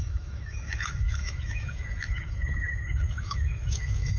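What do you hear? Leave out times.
Forest ambience: a steady high-pitched insect drone over a low rumble.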